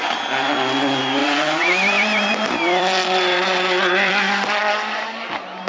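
A rally car's engine note drops as it brakes into a hairpin, then revs climb as it accelerates out, with a gear change about two and a half seconds in, and the sound fades as it pulls away. A crowd cheers throughout, and a few firework cracks come near the end.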